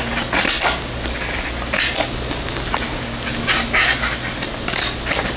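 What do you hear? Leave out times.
Scissors snipping construction paper.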